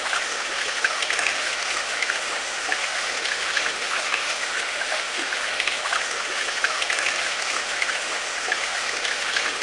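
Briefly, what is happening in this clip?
Steady aquarium bubbling: a continuous stream of small air bubbles rising and gurgling through water, even in level throughout, with no firework bangs.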